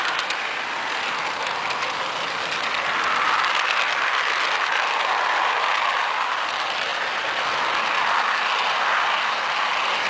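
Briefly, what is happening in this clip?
Garden-scale model train rolling along its track, heard from aboard: a steady rush of wheels on rails with some clickety-clack.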